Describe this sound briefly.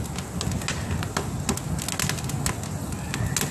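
A small twig fire crackling and popping in a steel fire ring, with irregular sharp snaps: the twigs are damp and the fire is smoking.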